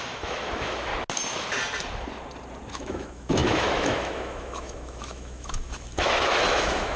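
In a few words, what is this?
gunshot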